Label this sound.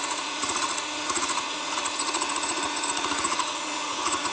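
electric mixer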